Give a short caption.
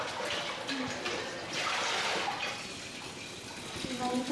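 Washing up at a kitchen sink.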